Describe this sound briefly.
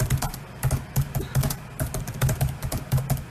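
Computer keyboard typing: quick runs of key clicks broken by short pauses, as a one-line note is typed.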